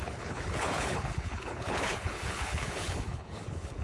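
Wind buffeting the microphone, with the rustle of a fabric car cover being pulled off a car.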